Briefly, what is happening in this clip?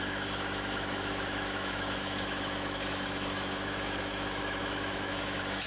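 John Deere 1025R compact tractor's three-cylinder diesel running steadily while the front loader works a stump bucket into the ground to dig a hole. Its note shifts slightly a few times, and two brief sharp clicks sound over it.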